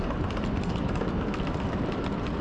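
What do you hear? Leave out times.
Steady din of a covered railway platform, with parked electric trains' running equipment humming under the echoing roof.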